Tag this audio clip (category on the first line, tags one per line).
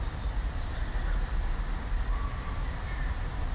Soundscapes > Nature
meadow
nature
soundscape
raspberry-pi
natural-soundscape
phenological-recording
field-recording
alice-holt-forest